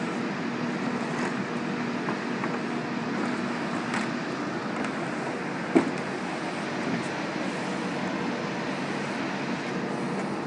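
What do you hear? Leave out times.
Steady drone like a running engine.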